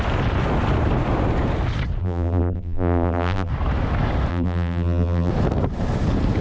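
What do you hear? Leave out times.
Wind buffeting a body-mounted camera microphone while skiing fast, with skis hissing over groomed snow.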